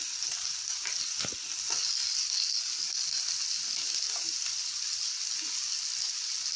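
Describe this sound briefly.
Chopped onions sizzling in hot oil in a frying pan.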